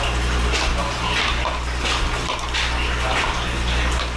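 A metal spoon stirring a milk-and-cornstarch slurry in a glass measuring cup, clinking irregularly against the glass.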